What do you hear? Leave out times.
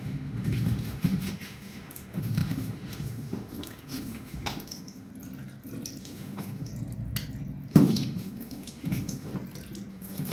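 Tap water running into a sink as hands are washed, splashing unevenly.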